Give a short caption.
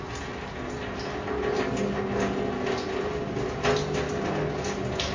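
Water running steadily from a kitchen tap and splashing into a sink or container, with a few light clicks and knocks.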